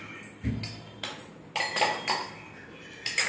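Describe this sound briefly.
Metal spoon clinking against a glass of drink as it is stirred and scooped: a string of irregular, sharp clinks with a short ring, bunched a few at a time.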